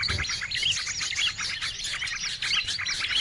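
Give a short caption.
Dense, continuous chorus of many small songbirds chirping and trilling over one another in rapid, overlapping calls. This is a "noisy birds" trapping-lure mix (suara pikat burung ribut) meant to draw wild birds in.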